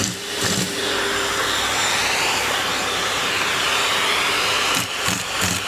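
Vacuum cleaner running, air rushing through the hose nozzle that the cat holds against its fur. The suction sound wavers in pitch, and from about two-thirds of the way in it turns uneven and fluttering.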